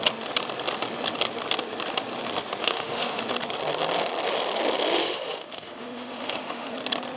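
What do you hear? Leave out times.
Battery-powered Plarail toy train running along plastic track: the small motor and gearbox whir steadily while the wheels click over the track joints.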